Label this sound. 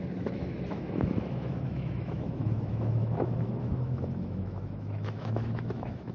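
engine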